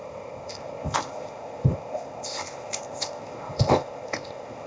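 Trading cards being handled: a series of light clicks and taps as a card is moved and set down on a stack of cards on the box, the loudest a knock just before four seconds in.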